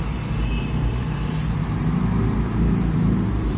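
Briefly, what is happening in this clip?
Steady low background rumble.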